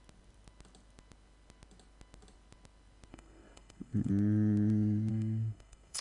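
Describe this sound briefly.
Computer mouse clicking several times.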